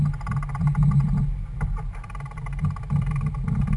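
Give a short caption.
Wind buffeting the microphone aboard a sailboat under sail, with water rushing along the hull.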